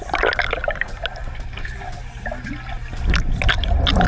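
Muffled pool water churning, with scattered clicks and pops, heard through a camera held underwater in a swimming pool; it grows louder about three seconds in.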